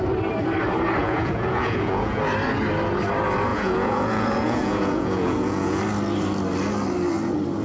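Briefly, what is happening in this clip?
Several autograss saloon cars racing on a dirt oval, their engines revving hard, the notes rising and falling as the cars accelerate and lift through the bends.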